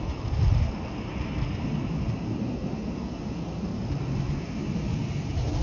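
Wind buffeting the microphone: an uneven low rumble that gusts harder about a second in, over a steadier background hum.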